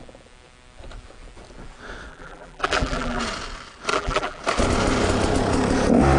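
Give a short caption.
KTM EXC 300's single-cylinder two-stroke engine.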